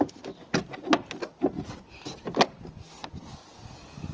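Plastic interior trim around a car's rear window being pressed and tapped into place by hand: a rapid series of sharp clicks and knocks for about three seconds, then it goes quieter.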